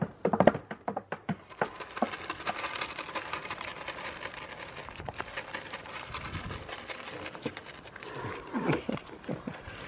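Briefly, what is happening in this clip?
Goats eating shelled pumpkin seeds off a table right at the microphone.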